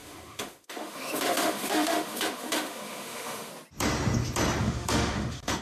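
Repeated hammer blows on metal, about two to three knocks a second, with abrupt cuts between short clips about a second in, near four seconds and near six seconds.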